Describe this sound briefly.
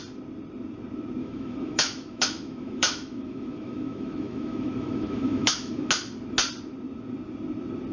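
Blacksmith's hammer striking red-hot steel on an anvil in short groups of two or three ringing blows.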